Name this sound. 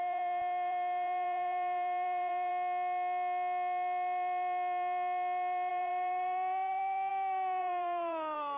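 commentator voice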